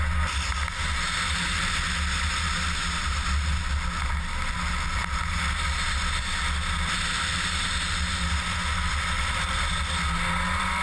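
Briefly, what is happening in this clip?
Mitsubishi Lancer Ralliart driving on a snow-covered ice road, heard from a camera mounted on the outside of the car: a steady rush of wind and tyre noise over a low engine drone.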